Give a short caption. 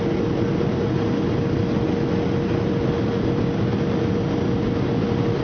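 Boeing 737-300 cabin noise heard from a window seat over the wing: a steady rush of airflow with the drone of the CFM56-3 engines and a constant hum tone, as the plane flies its approach.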